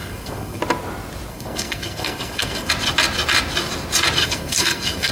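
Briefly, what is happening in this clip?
Japanese shoulder plane (kiwa-ganna) shaving the shoulder of a wooden joint in runs of short, quick rasping strokes, with brief pauses between runs.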